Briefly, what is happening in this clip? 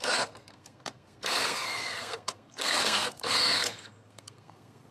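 Handheld power drill boring through aluminium tube.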